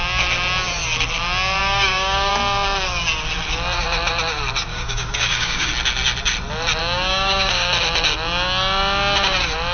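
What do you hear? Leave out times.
Cordless rotary nail grinder with a sanding drum running and grinding down a dog's toenails.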